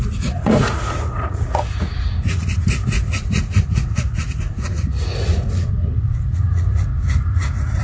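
Copic marker tip scratching on a fabric tote bag in many quick short strokes, colouring in a small area. A single sharp click about half a second in is the loudest sound.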